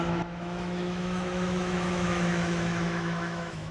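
An engine drones steadily, its pitch rising a little through the middle and dropping slightly near the end.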